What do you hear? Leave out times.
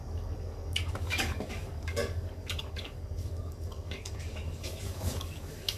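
Fingers mixing rice and curry on a stainless steel plate: irregular small clicks and scrapes of hand and food against the steel, over a steady low hum.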